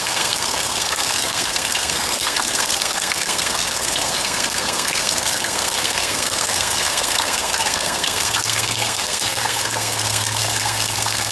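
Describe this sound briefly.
Water trickling steadily in a sculpted garden bowl fountain, starting just after a brief silence.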